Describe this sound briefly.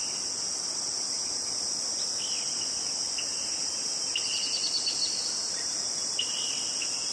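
Steady high insect chorus, like crickets, with a few brief bird chirps scattered through it.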